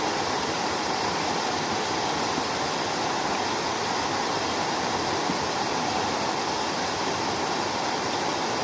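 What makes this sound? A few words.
stream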